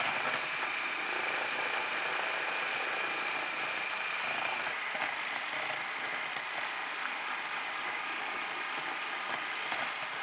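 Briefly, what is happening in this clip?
A few scattered clicks and knocks.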